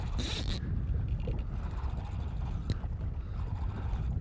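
Steady low rumble of wind on the microphone aboard a small fishing boat. A brief hiss comes about half a second in, and a single sharp click near three seconds.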